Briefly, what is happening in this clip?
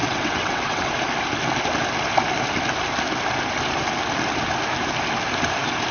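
Shallow stream flowing over stones, a steady rush of water with no change in level.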